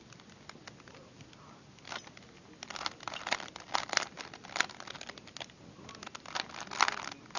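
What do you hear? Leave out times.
A 3x3 Rubik's Cube's plastic layers being turned quickly by hand: bursts of rapid clicking and rasping turns, broken by short pauses between sequences.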